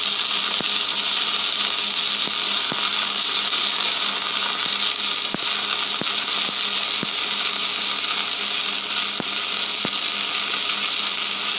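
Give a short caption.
Stick-welding arc burning a low-hydrogen electrode at about 70 amps on a capping run: a steady crackling sizzle, broken by scattered sharp pops.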